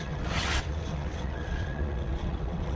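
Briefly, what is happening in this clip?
Canadian Pacific freight train passing close by.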